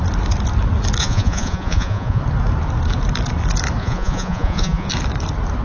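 Small plastic candy wrapper crinkling in the fingers as a soft chewy candy is unwrapped: scattered small crackles and clicks over a low, steady background rumble.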